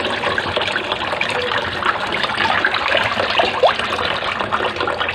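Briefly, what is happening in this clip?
Tap water running into a basin in a sink while hands wash fish and squid in it, with steady splashing and sloshing.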